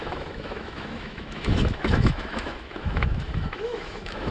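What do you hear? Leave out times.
Mountain bike being ridden over rocky trail: irregular clatter and knocks of tyres and frame over rock, with low thumps through the ride.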